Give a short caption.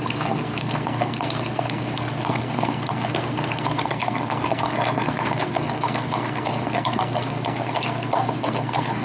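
Dogs licking and chewing leftovers out of a glass measuring cup: many small irregular clicks and smacks, over a low steady hum.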